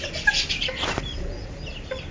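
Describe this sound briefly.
Bantam chickens clucking, with a few sharp taps of beaks pecking at grubs on concrete.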